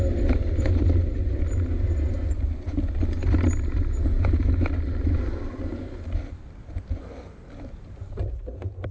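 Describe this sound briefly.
Bicycle ride on a rough forest trail heard from a handlebar-mounted camera: a steady low rumble of wind and ride vibration, with rattling knocks as the bike jolts over bumps and boardwalk planks.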